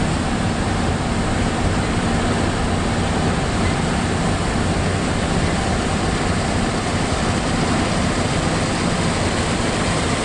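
John Deere S780 combine running steadily: a constant engine drone with a low hum and machinery noise, unchanging in pitch and level.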